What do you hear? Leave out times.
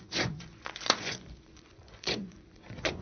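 Hands squeezing, kneading and stretching slime, making irregular sticky clicks and pops in busy clusters.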